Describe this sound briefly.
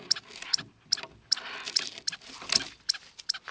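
Small terrier-type dog gnawing on the broken edge of a weathered wooden deck board: a quick, irregular run of sharp cracks and snaps as its teeth bite and splinter the wood.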